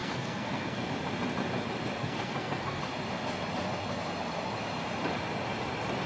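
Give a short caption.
Freight wagons rolling past on the rails with a steady clatter of wheels.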